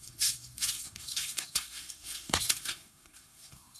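Crumpled paper ball crinkling and skittering in irregular light crackles as a kitten bats at it, with one sharp knock about two and a half seconds in.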